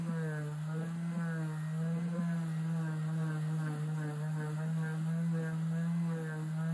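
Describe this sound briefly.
Parkside cordless oscillating multi-tool running steadily at high speed with a slight waver in its hum.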